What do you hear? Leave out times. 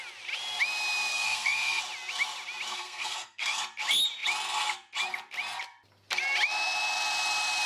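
Cordless brushless 18V hammer drill (Makita replica) in plain drilling mode, boring 5 mm holes through thin steel box tube. The motor gives a high whine that steps up and down in pitch as the bit cuts.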